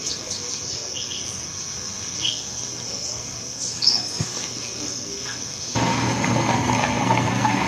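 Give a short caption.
Steady high-pitched insect drone with a few short bird chirps.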